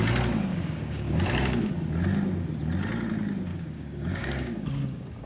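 Ford F250 Super Duty's gas V10 engine revving hard as the truck accelerates away over rough grass, its pitch rising and falling about once a second. It grows fainter as the truck pulls off into the distance.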